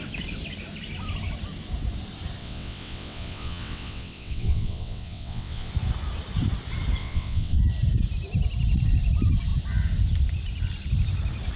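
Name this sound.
birds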